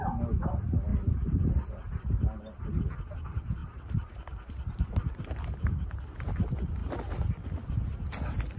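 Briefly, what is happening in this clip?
Retriever panting, with gusty wind buffeting the microphone.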